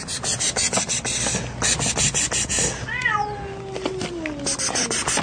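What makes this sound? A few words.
cat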